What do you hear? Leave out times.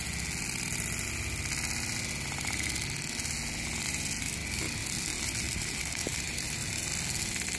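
Bonfire of branches burning: a steady low roar with hiss over it, broken by a few sharp crackling pops of the burning wood.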